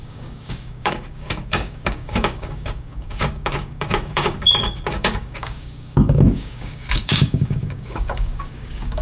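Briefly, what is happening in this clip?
Irregular clicks and knocks of plastic and metal as hands unplug cables and unlatch a graphics card from its slot inside a desktop PC case.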